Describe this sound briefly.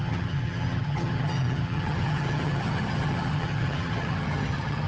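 CrossCountry Class 221 Super Voyager diesel-electric unit's underfloor diesel engines running with a loud, steady low drone as the train pulls slowly out past the platform.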